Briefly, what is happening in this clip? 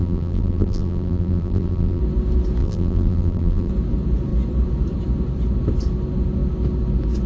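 Steady low rumble of an Airbus A321neo heard from inside the passenger cabin, with a faint steady hum and a few faint scattered ticks.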